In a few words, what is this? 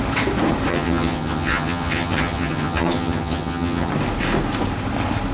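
puppies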